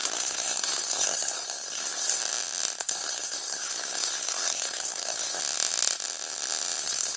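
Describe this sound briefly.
MIG welding arc running a bead on quarter-inch steel plate.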